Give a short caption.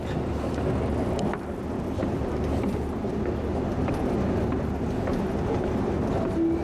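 Metro escalator running with a steady rumble.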